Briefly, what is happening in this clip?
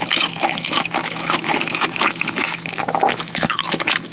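Close-miked crunching and chewing of a fried cheese ball, with many quick crackles from its crisp breaded crust as it is pulled apart and bitten.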